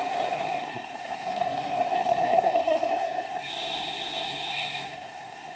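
Scuba regulator breathing underwater: a hiss of inhalation about three seconds in, and a louder bubbling rush of exhaled air in the seconds before it, over a steady hum.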